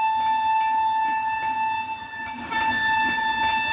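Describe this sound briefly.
An Indian Railways electric locomotive horn sounds, and a train of passenger coaches runs past with its wheels clattering over the rail joints. A horn opens the clip.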